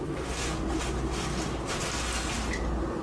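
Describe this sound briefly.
Paper towel rustling and crinkling in repeated bursts as a hand presses and rubs it over a bowl of freshly toasted chulpe corn kernels, blotting off excess frying oil, with a few sharp clicks.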